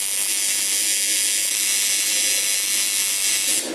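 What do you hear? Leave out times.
TIG welding arc on aluminum, a steady high hiss as a sensor bung is welded onto an intake tube.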